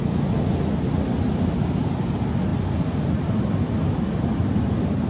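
A loud, steady rushing noise with nothing distinct standing out in it.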